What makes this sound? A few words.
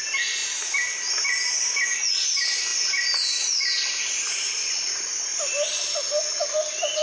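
birds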